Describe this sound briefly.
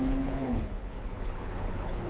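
BMW Z4 35is's twin-turbo straight-six engine running on the move over steady road and tyre noise.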